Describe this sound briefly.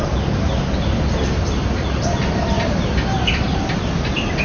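Yellow-vented bulbuls calling.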